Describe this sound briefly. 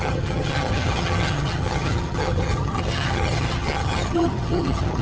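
Mini excavator's diesel engine running steadily, with repeated gritty scraping of soil and gravel.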